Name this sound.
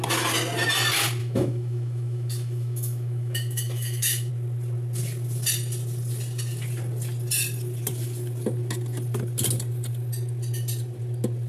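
test probes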